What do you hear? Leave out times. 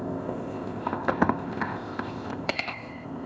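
Hand work on engine parts: a string of sharp clicks, knocks and scrapes from metal and plastic parts being handled.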